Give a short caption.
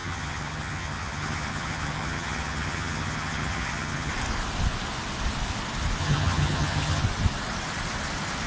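Mountain stream rushing over rocks: a steady rush of white water. Several low rumbles hit the microphone.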